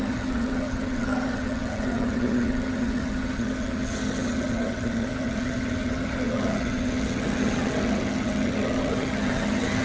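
Steady electrical hum, one unchanging tone, over a low background rumble.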